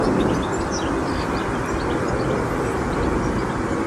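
Steady low outdoor rumble, like wind on the microphone or distant traffic, with faint scattered bird chirps.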